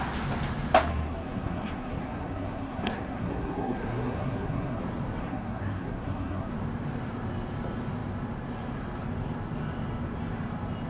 Madison Ave, Bldg V - Sunny afternoon on the back porch
that's not my name